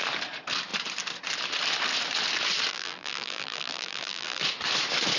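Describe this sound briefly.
Aluminium foil being folded and crumpled by hand as the sides of a foil packet are tucked in: irregular bursts of crinkling with short pauses between them.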